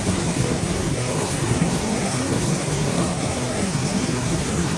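Fortified-rice production line running: a steady, even machinery noise with most of its weight in the deep end and no change in level.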